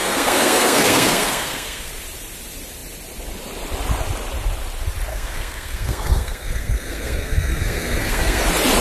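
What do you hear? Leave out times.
Small waves of a calm sea washing up onto a sandy beach.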